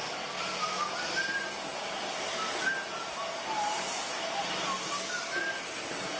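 Cordless handheld stick vacuum running steadily while sucking up spilled shredded coconut from the floor, a constant motor hiss. Faint, wandering whistle-like tones sit over it.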